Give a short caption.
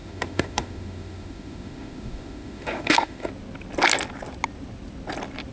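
Tufted titmouse pecking and cracking seeds in a seed pile right at the microphone.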